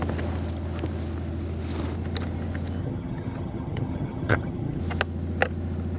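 A steady low hum, with a handful of short sharp clicks in the second half as the case of a trail camera strapped to a tree is handled.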